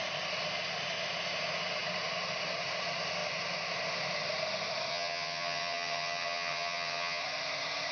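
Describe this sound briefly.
Siemens Green Power Edition vacuum cleaner running with its intake sealed off by a vacuum gauge, a steady rushing whine of the motor straining with no airflow.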